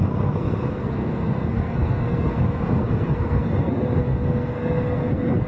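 Wind rumbling and buffeting on a handlebar-mounted camera's microphone while a bicycle rides at speed along a paved road, with a faint steady hum underneath.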